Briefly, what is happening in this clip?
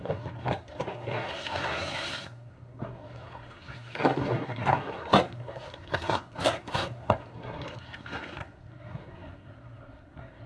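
Laundry being washed in water: irregular splashing, sloshing and dripping as the clothes are handled, over a faint steady low hum.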